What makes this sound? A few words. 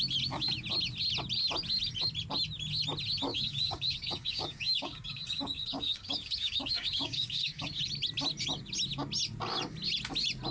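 chicks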